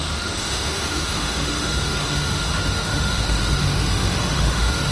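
Makita DHW180 cordless pressure washer starting up and running: a steady whine over an even hiss, growing slowly louder.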